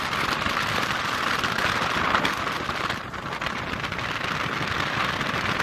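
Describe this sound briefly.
Wind rushing over the microphone of a camera on a moving motorcycle: a steady, loud hiss that dips briefly a few times.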